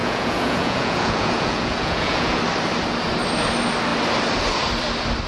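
Steady rushing wind and traffic noise on the open top deck of a moving double-decker tour bus, with a faint steady hum underneath.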